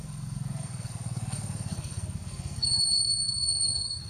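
A low, steady motor hum, joined about three seconds in by a loud, high, steady whistling tone that breaks off for a moment near the end.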